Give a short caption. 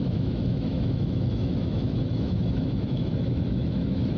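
Airliner cabin noise during descent: the steady low rumble of airflow and jet engines heard from inside the cabin, with a faint steady hum riding on it.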